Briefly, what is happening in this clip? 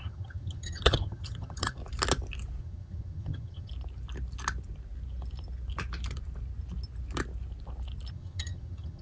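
Orange tabby cat eating, chewing and crunching what sounds like dry kibble in quick, irregular crunches.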